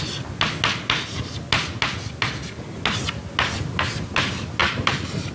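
Chalk writing on a blackboard: a quick, irregular run of sharp taps and short scrapes, a few each second, as a formula is written out.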